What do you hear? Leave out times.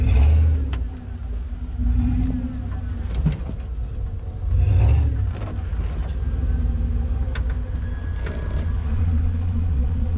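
Jeep Wrangler TJ's engine running at low revs while rock-crawling, with several brief surges of throttle. Occasional short knocks are heard over the engine.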